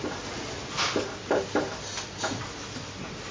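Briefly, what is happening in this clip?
Marker pen writing on a whiteboard: faint, irregular short squeaks and scratches of the pen strokes.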